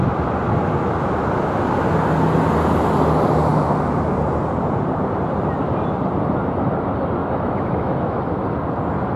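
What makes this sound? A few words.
road traffic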